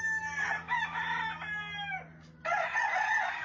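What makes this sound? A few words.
rooster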